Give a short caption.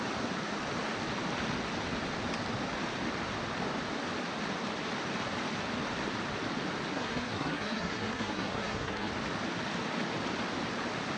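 Steady, even rush of a mountain stream's flowing water.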